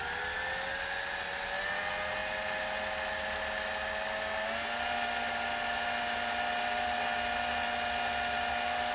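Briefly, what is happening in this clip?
Electric drill motor spinning the wires for an alien coil wrap.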